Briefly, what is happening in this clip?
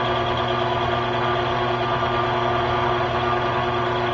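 Grizzly 7x14 mini metal lathe running steadily under power, its motor and gears giving an even hum with several fixed tones.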